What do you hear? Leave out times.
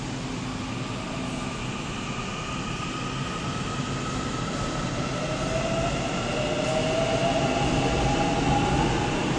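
Seoul Subway Line 7 7000-series train with a Toshiba IGBT VVVF inverter, accelerating away from the platform. The inverter whines in several tones that climb in pitch.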